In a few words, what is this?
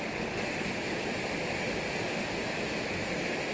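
waterfall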